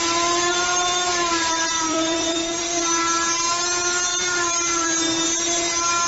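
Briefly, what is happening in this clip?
Dremel rotary tool with a drum sander bit running at high speed and grinding a groove into a PVC pipe coupler: one continuous loud whine.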